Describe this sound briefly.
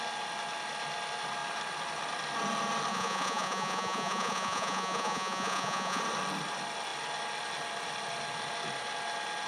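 Colchester Bantam metal lathe running under power while screw-cutting a thread, its gearing whining steadily.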